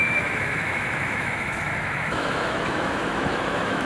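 City street ambience: steady traffic noise, with a short high beep just after the start. The background changes abruptly about two seconds in.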